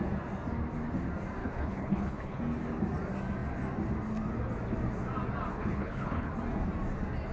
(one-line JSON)
{"title": "kasinsky: a day in my life", "date": "2010-05-27 00:55:00", "description": "...nightlife in the citys historic square...", "latitude": "42.85", "longitude": "13.58", "altitude": "158", "timezone": "Europe/Rome"}